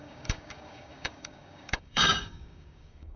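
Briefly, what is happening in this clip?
Center punching hole marks in a steel plate.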